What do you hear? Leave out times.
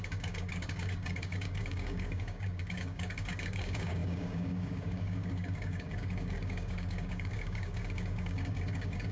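A 426 cubic-inch Hemi V8 in a 1967 Dodge Coronet R/T idling steadily, heard at the tailpipe.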